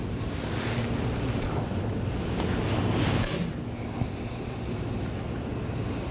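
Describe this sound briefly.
Steady low rumbling noise with a faint steady hum under it, and a few light clicks.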